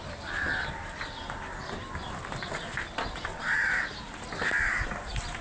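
A crow cawing three times, one hoarse caw about half a second in and two close together past the middle, over faint scattered clicks.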